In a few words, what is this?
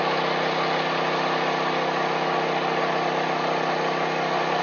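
engine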